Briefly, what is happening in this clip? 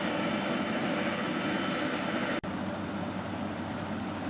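Medical helicopter's rotor and turbine engine running loud as it comes in low to land, with the beat of the blades heard clearly in places.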